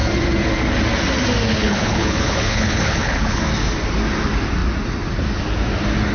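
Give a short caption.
V3A-93 articulated tram pulling into a stop.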